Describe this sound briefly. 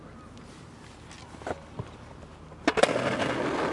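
Skateboard wheels rolling over tarmac on three approaches. Each run ends in a cluster of sharp clacks as the board is popped and hits the steel rail or the ground.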